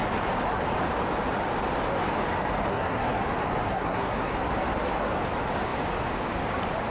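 Steady city street noise: road traffic running past a busy crossing, a continuous even rumble and hiss.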